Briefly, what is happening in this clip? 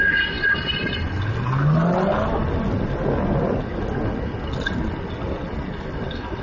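Road and wind noise of a fast bicycle ride on a paved path.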